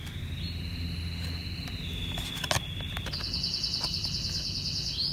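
Pet canaries singing: long, steady high trills, joined by a higher trill partway through and a run of quick repeated notes near the end.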